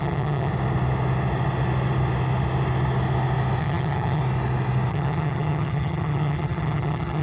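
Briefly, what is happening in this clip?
Combine harvester running steadily while cutting and threshing rice.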